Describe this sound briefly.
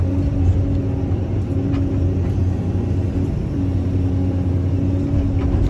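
Caterpillar 320C excavator's six-cylinder diesel engine running steadily under hydraulic load, heard from the operator's cab.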